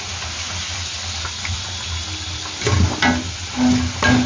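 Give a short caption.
Potato bread cutlets deep-frying in hot oil in a kadhai, a steady sizzle. Over it come several sharp clicks and knocks of a perforated metal skimmer against the pan and plate as the crisp, browned cutlets are lifted out.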